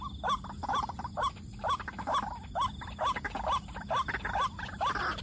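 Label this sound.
waterhen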